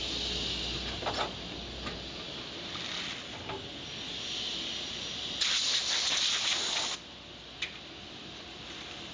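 Steady hiss and hum of woodworking machinery in a furniture factory, with a loud burst of hissing lasting about a second and a half a little past halfway. A few light knocks come from particleboard panels being handled.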